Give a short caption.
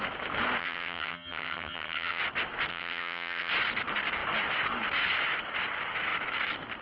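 Motorcycle riding a loose gravel dirt track.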